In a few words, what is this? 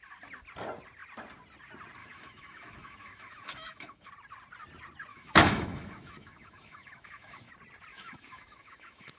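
chickens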